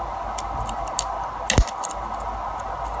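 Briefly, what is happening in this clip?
Scattered small metallic clicks and ticks of a lock pick working the pins of a brass Yale pin-tumbler cylinder during single-pin picking.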